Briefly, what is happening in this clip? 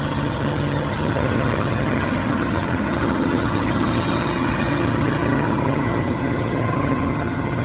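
New Holland CX6080 combine harvester, with a 6.7-litre six-cylinder diesel, running steadily while harvesting corn.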